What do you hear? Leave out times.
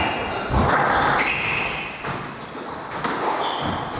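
Squash rally: the ball is struck by rackets and smacks off the walls and floor in a long series of sharp thuds, echoing in the enclosed court. Short high squeaks of court shoes on the wooden floor come between the hits.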